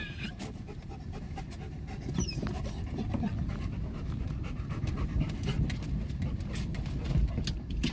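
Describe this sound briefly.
A dog panting, with a few short whines, over the low rumble and frequent knocks of a car moving slowly along a rough dirt road.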